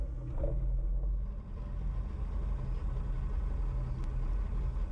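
Boat motor idling with a steady low rumble.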